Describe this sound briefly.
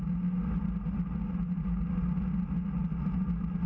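Steady wind rush and tyre rumble picked up by a bicycle-mounted action camera riding at about 34 km/h on smooth circuit asphalt, heaviest low down.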